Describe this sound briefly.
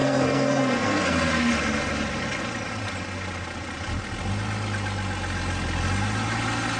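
Four-wheel-drive engine working under load off-road, its revs rising and falling several times as it is driven.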